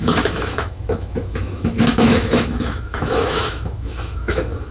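Box cutter slitting packing tape on a cardboard box: faint scratchy cutting with scattered small taps and knocks on the cardboard.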